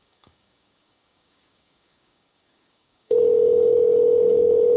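Telephone ringback tone over the line while a call is being put through, not yet answered: about three seconds of silence, then one steady ring lasting about two seconds.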